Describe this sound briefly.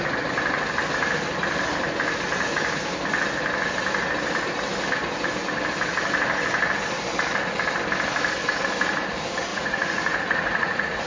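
Air compressor running steadily, supplying a hose-fed spray gun during spraying.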